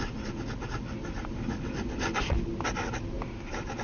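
14k gold nib of a vintage Howard fountain pen scratching across paper in short strokes as a word is written, with a couple of sharper ticks about two and a half seconds in.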